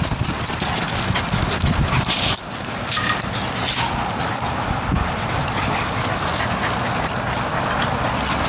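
Saluki and German shepherd running and play-chasing on grass: a fast, uneven patter of paw thuds on turf.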